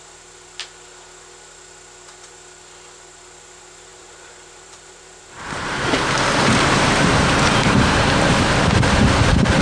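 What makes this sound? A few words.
ambient noise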